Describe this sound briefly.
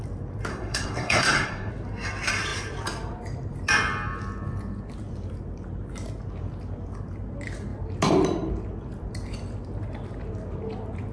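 Spoon and bowl clinking now and then during feeding: a handful of sharp knocks and clinks.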